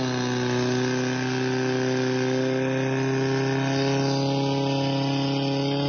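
Portable fire pump's engine running at a steady, constant speed, its pitch settling slightly lower in the first half-second and then holding.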